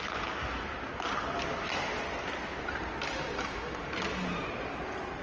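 About five sharp knocks at irregular intervals over a steady background hubbub.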